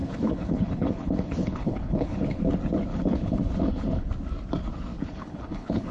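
Irregular run of soft knocks and taps over a low rumble, with a sharper click about four and a half seconds in.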